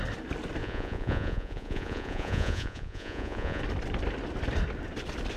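Propain Rage 3 CF downhill mountain bike running fast down a rough dirt trail: a continuous heavy rumble of tyres and wind, with frequent knocks and rattles of the bike over bumps.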